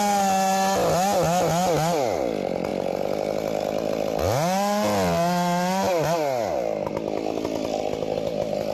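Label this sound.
chainsaw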